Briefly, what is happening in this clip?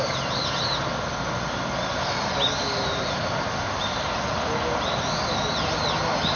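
Small birds calling again and again with short, high, rising-and-falling chirps over a steady outdoor background noise.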